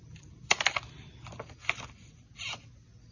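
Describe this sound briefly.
Scissors snipping through a sheet of stickers, with the crinkle and rustle of the cut sticker pieces being handled: a scattered string of short, sharp snips and rustles.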